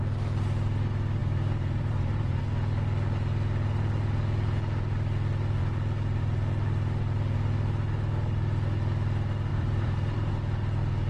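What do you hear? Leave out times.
Motorcycle engine running steadily at cruising speed, heard from the rider's seat.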